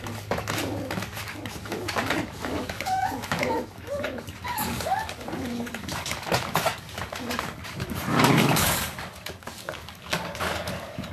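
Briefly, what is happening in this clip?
Young puppies whimpering and squeaking in short high calls, over many small clicks and scratches of paws and bodies shuffling.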